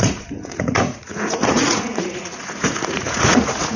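Plastic courier mailer being torn open and rustled, then the crinkle of bubble wrap as the wrapped parcel is pulled out. Sharp crackles come just after the start and again about a second in, followed by steady crinkling.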